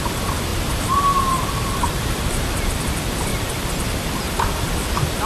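Steady outdoor background hiss, with a few faint short chirps, one of them drawn out for about a second, and a faint tap about four and a half seconds in.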